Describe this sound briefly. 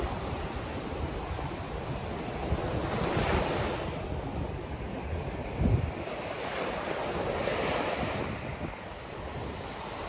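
Ocean surf breaking and washing in the shallows: a continuous rush of foam with three louder wave crashes. Wind buffets the microphone with a low rumble.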